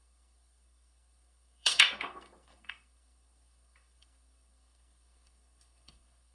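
Pool cue strike and billiard balls clacking: a sharp hit, then a louder clack and a quick run of fading ball-on-ball clicks. A few lighter clicks of balls follow over the next few seconds.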